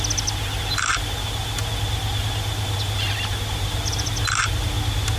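Low, steady rumble of an approaching pair of GE C30-7 and C36-7 diesel-electric freight locomotives, growing slightly louder. Over it a bird calls twice, each time a quick run of small high ticks followed by a short harsh note.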